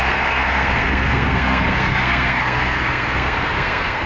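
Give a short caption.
Road traffic: a steady wash of car and road noise.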